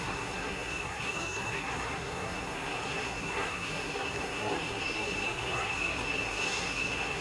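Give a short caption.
Class 66 diesel locomotive's two-stroke V12 engine running steadily as it hauls a freight train slowly round a curve, with a steady high-pitched wheel squeal from the wagons on the bend. Faint bird chirps now and then.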